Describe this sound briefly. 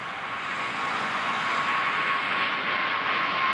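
Airbus A380-861's four Engine Alliance GP7200 turbofans at takeoff power.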